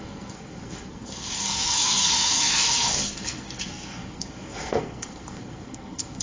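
Water running steadily for about two seconds, a hiss like a tap, stopping about three seconds in. A few light clicks and a soft knock follow.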